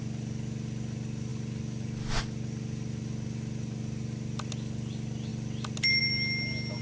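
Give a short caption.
Steady low drone of a small engine running.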